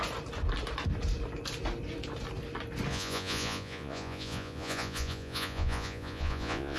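Zip-top plastic bag being handled and pulled open: soft, irregular crinkling and small plastic clicks, with a few low knocks.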